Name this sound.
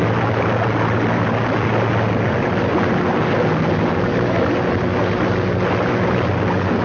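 engine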